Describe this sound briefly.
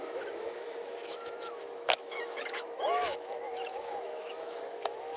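Three short bursts of a DeWalt 20V cordless circular saw cutting plywood.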